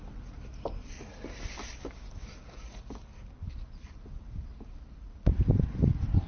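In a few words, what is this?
outdoor ambience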